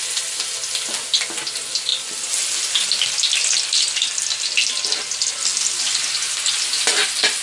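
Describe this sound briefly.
Chopped red onion tipped into hot oil and garlic in a metal wok, setting off a sudden loud sizzle that keeps frying.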